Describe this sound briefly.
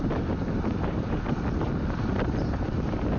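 Wind buffeting the microphone of a road bike riding at about 40 km/h: a steady, loud low rush of wind noise.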